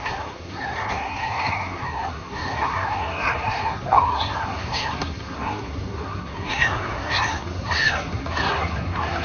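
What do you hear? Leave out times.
Puppy whimpering and yelping in high, wavering cries, continuing throughout.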